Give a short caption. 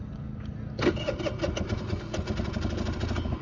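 50cc scooter engine idling.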